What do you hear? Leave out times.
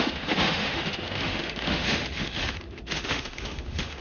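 Clear plastic bag crinkling and rustling as a new driveshaft is handled and unwrapped inside it.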